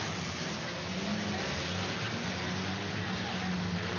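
Demolition derby cars' engines running and revving on the dirt track, the engine pitch rising and falling.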